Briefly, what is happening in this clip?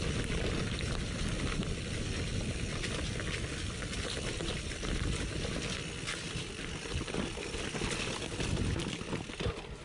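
Mountain bike riding downhill over a rough forest trail: tyres rolling over dirt, leaves and stones, with the chain and frame rattling and knocking over the bumps.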